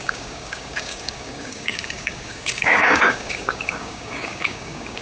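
Close-up chewing of a sticky butter rum caramel that clings to the teeth: faint wet clicks and smacks of the mouth working at it. About two and a half seconds in there is one louder, breathy mouth noise.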